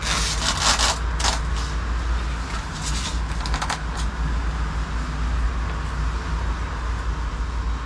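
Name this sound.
curtain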